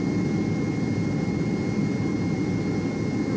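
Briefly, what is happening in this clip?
Airliner engines and rushing air heard inside the passenger cabin on final approach to landing.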